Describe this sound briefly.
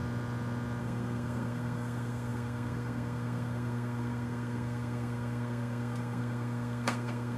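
1984 Kenmore microwave oven running with a steady electrical hum while a Resolve stain stick burns inside.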